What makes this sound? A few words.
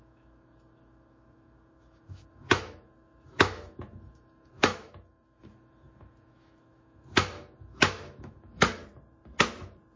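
knife chopping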